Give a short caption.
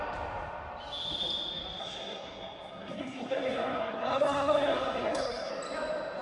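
Futsal ball being kicked and bouncing on a sports-hall floor amid players' shouts, all echoing in the large hall.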